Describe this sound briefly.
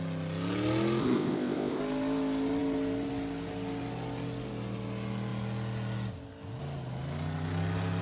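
Mega truck engine revved hard and held at high revs for long stretches under load in a tug-of-war pull.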